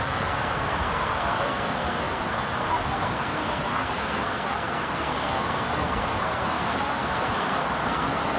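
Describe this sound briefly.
Steady outdoor urban ambience: an even rushing noise with no distinct events.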